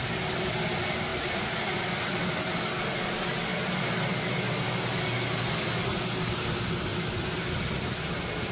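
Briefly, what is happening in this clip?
Homemade air flow bench's six electric motors running together, a loud steady rushing whir as they pull air through a cold air intake under test.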